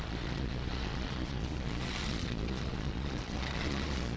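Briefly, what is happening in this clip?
Wind buffeting the microphone of a skier's camera during a fast run down a groomed piste, with the hiss of skis scraping on packed snow swelling and fading with the turns.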